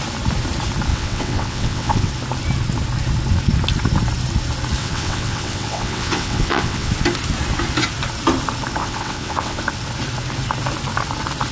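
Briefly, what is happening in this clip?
Chicken broth boiling in a stainless steel pot, a steady dense patter of popping bubbles.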